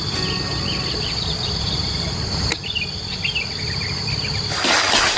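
Steady high-pitched insect drone in vegetation, with faint scattered bird chirps over a low rumble. A single sharp click about two and a half seconds in.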